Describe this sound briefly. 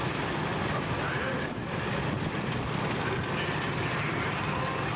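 Engines of a column of military vehicles driving in parade, a steady low drone with road noise.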